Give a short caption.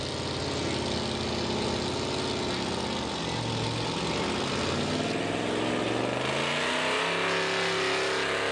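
Stock gas engine of a late-1970s Ford F-series pickup running hard under full load while dragging a weight-transfer pulling sled.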